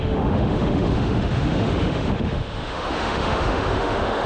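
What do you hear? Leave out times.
Small waves washing onto a sandy shore, with wind rumbling on the microphone and voices of people on the beach in the background.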